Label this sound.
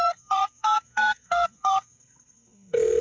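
keypad tones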